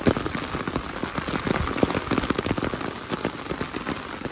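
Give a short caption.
Heavy rain falling steadily, with many close, sharp drop hits scattered through the even hiss.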